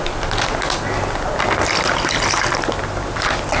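Thin plastic zipper bag crinkling and rustling as milk is poured into it, with faint clicks of handling.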